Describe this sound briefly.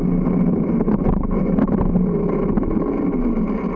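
A motor running with a steady, pitched whine, over a haze of rushing noise.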